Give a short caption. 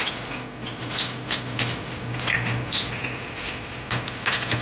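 Close-up eating sounds of momos being eaten by hand: scattered soft clicks and smacks of chewing and handling the dumplings.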